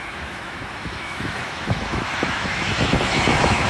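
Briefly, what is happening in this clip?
Jet aircraft passing on landing.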